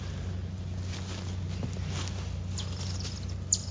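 Small engine of a field sprayer running steadily and faintly, driving the pump that agitates the tank mix. Near the end come two short, high chirps that fall in pitch.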